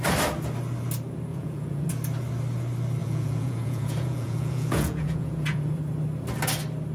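Open soda vending machine humming steadily and low, with a series of sharp clicks and knocks as the column vend motors and their switches are worked by hand during a test cycle. The loudest knock comes about four and a half seconds in.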